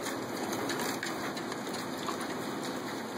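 Baby mini pigs faintly chewing and snuffling blueberries at a feeding bowl, with a few small smacking clicks.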